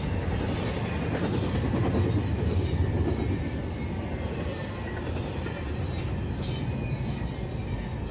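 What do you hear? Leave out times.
Double-stack intermodal well cars rolling past: a steady, loud rumble of steel wheels on rail, with clicks from wheels crossing rail joints and brief high wheel squeals.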